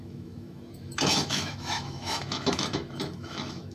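Metal spatula scraping and clinking against a frying pan as fried brinjals are lifted out, a quick run of scrapes starting about half a second in and one more near the end.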